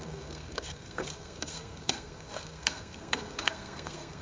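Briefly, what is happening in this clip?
Small dried anchovies frying in a wide metal pan while chopsticks stir and scrape them against the metal. Irregular sharp clicks and scrapes sound over a steady light sizzle.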